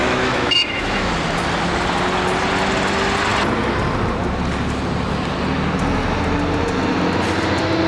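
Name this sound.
car engine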